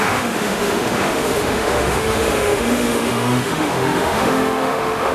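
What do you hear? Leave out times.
A motor vehicle's engine running close by, its pitch stepping up and down several times as it revs and settles.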